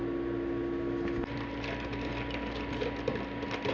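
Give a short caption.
Ice and lemonade being stirred in a paper cup with a thin stirrer: light, quick clicks and rattles over room noise.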